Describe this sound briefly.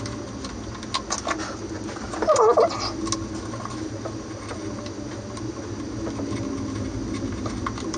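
Razor blade sawing and scraping through a paper wrap on a model rocket body tube: faint scratching with scattered small clicks.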